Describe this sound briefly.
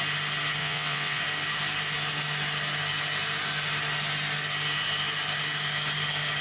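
Steady hum and whine of auxiliary machinery in an engine room, such as pumps and ventilation; the MTU main diesels are not yet running. The level stays even throughout.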